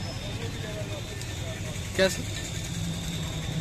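A vehicle engine idling with a steady low hum, under faint background voices; one short spoken word cuts in about two seconds in.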